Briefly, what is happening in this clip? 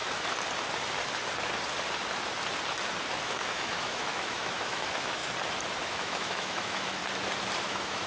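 Light rain falling steadily, an even patter of many small drops.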